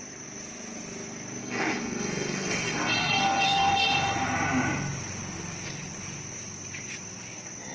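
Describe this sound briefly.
Cattle mooing.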